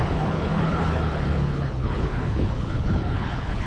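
Busy street ambience: a motor vehicle running close by, its engine hum fading out about two seconds in, over a constant low rumble of traffic and wind buffeting the microphone.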